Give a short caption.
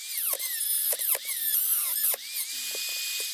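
High-speed electric rotary tool with a small cutoff wheel cutting out the centre of an old suspension bushing. Its high whine sags in pitch as the wheel bites under load and recovers between cuts, over constant scraping chatter.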